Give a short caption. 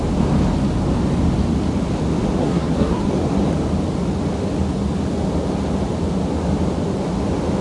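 Chicago CTA rapid-transit train running between stations, heard from inside the car: a steady low rumble.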